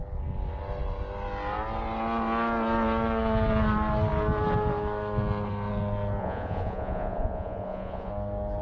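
Propeller-driven radio-controlled model airplane flying past: its engine and propeller tone swells and rises in pitch about a second in, is loudest mid-way, then drops a little in pitch and fades as it goes by.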